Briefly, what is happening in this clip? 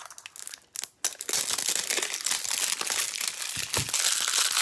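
Product packaging crinkling as it is handled and unwrapped.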